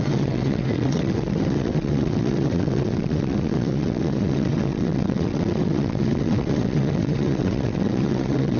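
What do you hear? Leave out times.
Steady low rumble of engine and airflow noise heard inside the cabin of a Boeing 767-330ER on final approach.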